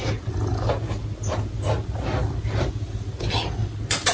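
Brush strokes through a Maine Coon cat's long, damp fur: a quick run of short swishing strokes every third to half second, with two sharper, louder strokes about four seconds in.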